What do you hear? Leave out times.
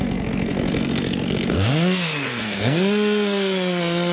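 Stihl MS 462 C two-stroke chainsaw running at high revs while cutting into a spruce trunk. Its pitch dips under load and sweeps back up as the throttle is eased off and opened again, several times.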